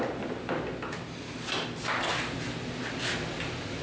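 A series of knocks, clicks and rattles from a plastic hinge-pin door stop being adjusted by hand and an interior door being swung on its hinges; the loudest knocks come about two seconds in.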